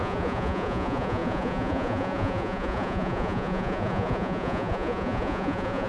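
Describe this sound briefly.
Honda CBR600RR's inline-four engine running at road speed, heard from a camera mounted on the bike under a heavy, steady rush of wind noise.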